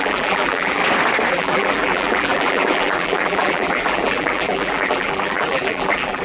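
Crowd applauding: many hands clapping at once, slowly dying away near the end.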